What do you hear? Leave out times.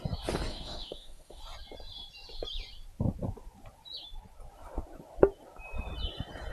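Small birds chirping in short, high notes, over scattered soft rustles and knocks.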